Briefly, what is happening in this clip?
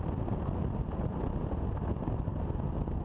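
Turbocharged four-cylinder of a Mitsubishi Lancer Evolution VIII with a 25G turbo on E85, revved on the line.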